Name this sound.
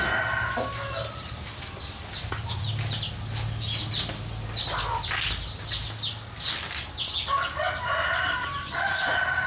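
animal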